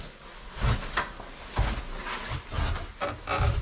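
Footsteps going down wooden stairs: a string of uneven thuds, about two a second, one for each tread.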